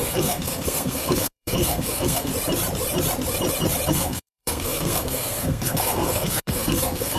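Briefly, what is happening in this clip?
Small A4 eco-solvent inkjet flatbed printer printing, its print-head carriage shuttling back and forth on its rail with a steady rasping mechanical whir.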